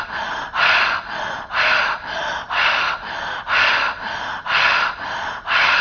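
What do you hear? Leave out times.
A woman breathing deep and fast in and out through the mouth, in an activating breathwork exercise.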